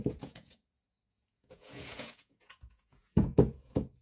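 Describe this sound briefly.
Plastic wrapping rustling, crinkling and tearing as it is pulled off a stretched canvas, with scattered knocks and thuds from the canvas's wooden stretcher frame being handled.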